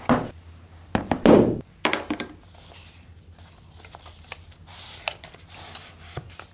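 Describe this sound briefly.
Unboxing handling sounds: a stylus's cardboard box and plastic tray being slid apart and rustled, with scattered knocks and clicks as the pieces and the tablet are picked up and set down.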